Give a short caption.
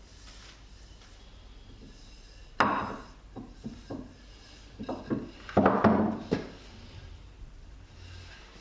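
Block plane shaving a tapered wooden handle.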